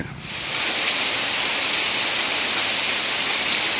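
Heavy rain falling on leafy shrubs and trees, a steady even hiss that starts abruptly about half a second in.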